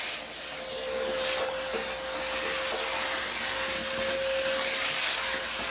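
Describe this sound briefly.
Vacuum cleaner running with a steady whine and rushing hiss as its corrugated hose sucks dirt and debris off a car's bare metal floor pan.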